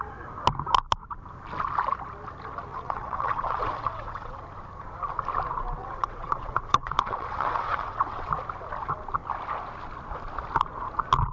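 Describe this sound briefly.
Water splashing and sloshing against the side of a wooden fishing boat as a swimmer climbs aboard from the sea, heard from a camera at the waterline, with scattered knocks and clicks.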